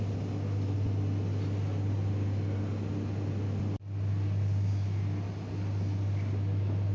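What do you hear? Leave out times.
Steady low machine hum with fan-like noise.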